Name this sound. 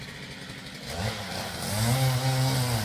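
chainsaw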